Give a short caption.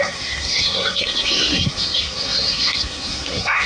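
A dog barking repeatedly in irregular bursts of several barks.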